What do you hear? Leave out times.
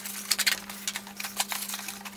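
Hand-work handling noise at a workbench: irregular clicks, rustling and small clinks as parts and wiring are fitted and secured in a robot chassis, over a steady low hum.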